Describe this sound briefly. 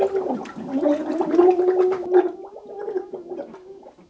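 Gargled, muffled crying and bubbling from a person whose head is held under water in a sink.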